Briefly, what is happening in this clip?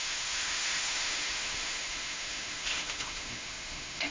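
Curry sizzling in a metal kadai over a wood fire.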